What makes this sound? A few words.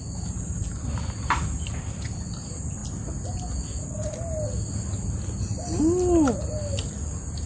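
rooster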